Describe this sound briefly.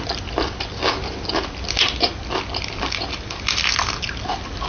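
Close-up eating sounds: a person chewing and crunching raw salad vegetables and rice eaten by hand, with many small, irregular wet mouth clicks.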